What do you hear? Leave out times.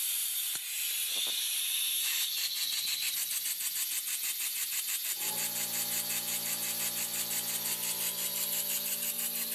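Homemade model single-acting stationary engine starting up and running on 130 PSI compressed air.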